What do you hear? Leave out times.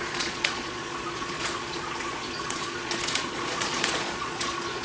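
Aquarium water trickling and dripping, with a steady hum underneath and scattered sharp ticks and small splashes.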